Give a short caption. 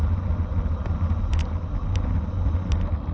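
Wind rushing over the microphone of a racing bicycle at speed, a loud steady low rumble, with frequent sharp clicks and rattles from the bike and road.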